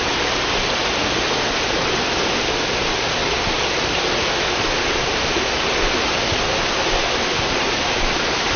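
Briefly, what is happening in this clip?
Steady rush of running water in fish vats and a sump.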